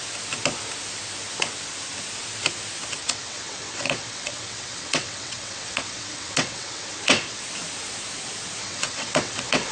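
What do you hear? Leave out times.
Irregular small sharp clicks and ticks as the tip of a pen-like tool taps and presses on a TV panel's COF flex ribbon during a repair of moisture-damaged traces, some single, some in quick clusters.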